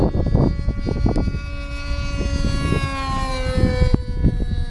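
Radio-control .40-size Piper Cub model airplane flying overhead, its engine drone sliding slowly down in pitch, over a gusty low rumble of wind on the microphone.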